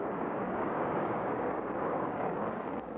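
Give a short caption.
Sukhoi Su-27 fighter's twin AL-31F turbofan engines as the jet flies overhead.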